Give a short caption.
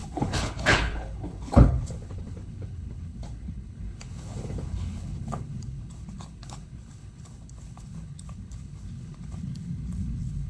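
Hands working a shifter boot over the gear lever and pressing it into the console.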